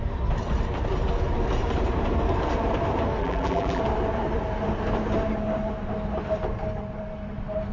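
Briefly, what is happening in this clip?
A Russell snowplough car pushed by an old electric freight car runs past, with wheels clicking over rail joints under a low rumble.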